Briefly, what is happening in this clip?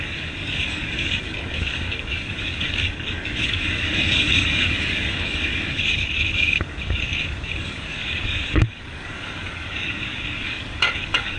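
Wind and riding noise on a bicycle-mounted GoPro camera moving along a city street: a steady hiss over a low rumble.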